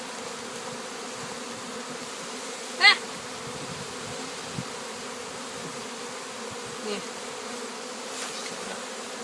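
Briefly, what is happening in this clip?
Honeybees buzzing in numbers at an open hive box, a steady low hum.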